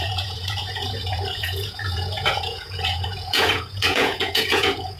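Paneer cubes sliding from a steel strainer into wet tomato gravy in a kadai, a soft liquid sound over a low steady hum. About halfway through, a steel ladle starts stirring, clinking and knocking against the pan several times.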